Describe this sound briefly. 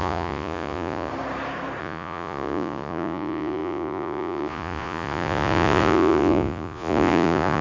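Audi SQ-series SUV with a twin-turbocharged V8 driving past several times. The engine note rises as it accelerates by, and each pass brings a loud swell of exhaust and tyre noise.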